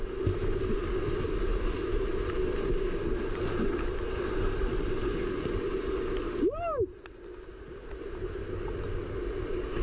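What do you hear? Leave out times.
Steady rushing of whitewater rapids around a kayak running down a high-water creek, with the odd splash.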